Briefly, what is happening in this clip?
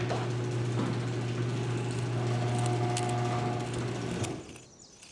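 A steady low machine hum, like a small electric motor running, with a fainter higher tone above it.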